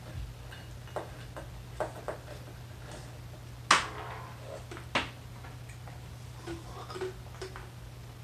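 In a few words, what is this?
candy wafers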